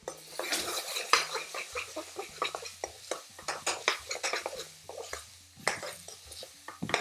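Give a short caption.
Metal spoon stirring and scraping around an aluminium frying pan full of thick curry.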